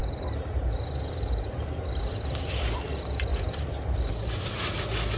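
Water being poured into a cooking pot of rice, heard as a single clink and then a run of splashing near the end. Behind it an insect trills in short bursts over a steady low rumble.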